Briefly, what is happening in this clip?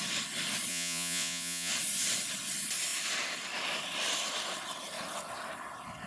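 Small model-jet turbine fitted to a Bobby Car ride-on toy running at power as it drives past: a steady jet rush with a high thin whistle.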